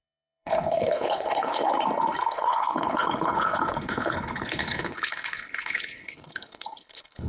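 Sauce poured in a thin stream into a tall glass jar, starting under half a second in: splashing liquid with a ringing note that rises in pitch as the jar fills, then fading as the stream thins until it stops near the end.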